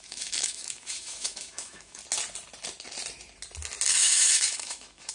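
Small plastic bag of beads crinkling and rustling as it is handled, with scattered light clicks, and a much louder burst of rustling about four seconds in.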